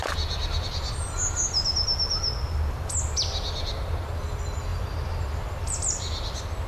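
Woodland birds calling: scattered short high chirps, a quick trill of repeated notes about one and a half seconds in and a falling call a little after, over a steady low rumble. A single sharp knock sounds just after the start.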